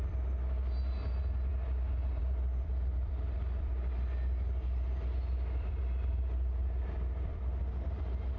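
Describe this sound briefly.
Slow freight train led by two EMD GP38 diesel locomotives creeping across a steel truss bridge, its rolling cars giving a steady rumble. A loud, steady low buffeting of wind on the phone's microphone runs under it.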